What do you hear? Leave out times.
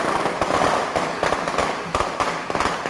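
Strings of firecrackers going off in a continuous rapid crackle, with high whistling tones now and then.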